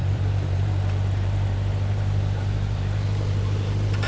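Single-engine light aircraft's propeller engine running steadily with a deep, even drone, heard inside the cabin. A few brief clicks near the end.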